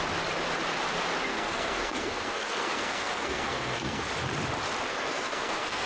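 River water rushing steadily over riffles, an even hiss of moving current.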